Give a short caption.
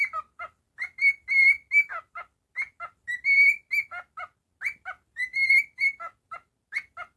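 Cockatiel whistling a learned tune.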